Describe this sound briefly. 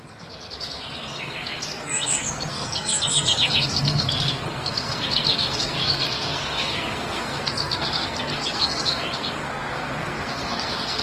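Woodland songbirds singing: repeated quick, trilling phrases over a steady background hush.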